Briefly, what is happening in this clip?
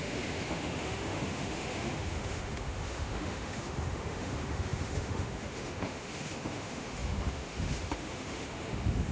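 Sea surf washing against a rocky shore.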